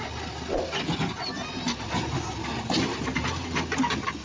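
Diesel engines of a JCB 3DX backhoe loader and a tractor running steadily, with a few sharp knocks and clatters as the loader's bucket works over the loaded trolley.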